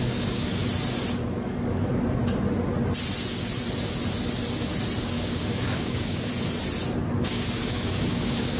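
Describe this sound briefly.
Compressed-air paint spray gun hissing as it sprays paint.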